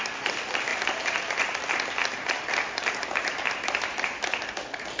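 Audience applauding: a dense, steady clatter of many hands clapping, easing slightly near the end.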